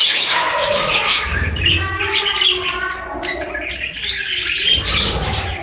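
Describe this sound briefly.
Several budgerigars chattering and chirping in rapid, scratchy bouts, with brief lulls.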